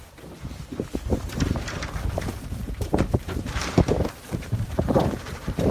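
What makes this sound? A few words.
footsteps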